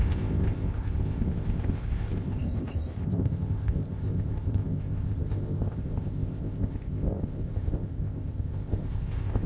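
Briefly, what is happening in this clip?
Wind rushing over a bicycle-mounted camera's microphone, with the bicycle's tyres rolling on a gravel road.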